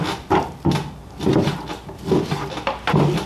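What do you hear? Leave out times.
Long curved butcher's knife slicing beef into stew-meat cubes, the blade knocking on a plastic cutting board in a dozen or so uneven strokes.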